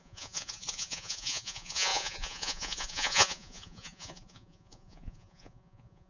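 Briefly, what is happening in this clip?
Foil wrapper of a Topps Finest baseball card pack being torn open and crinkled by hand.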